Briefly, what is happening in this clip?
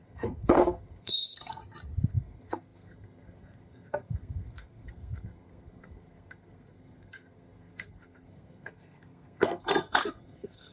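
Irregular metal clinks, taps and scrapes from a screwdriver and metal parts as a ceiling fan motor's screws are undone and its cover is taken off.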